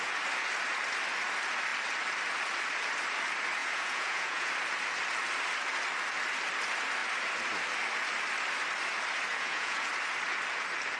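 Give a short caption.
A large audience applauding steadily, a long sustained ovation.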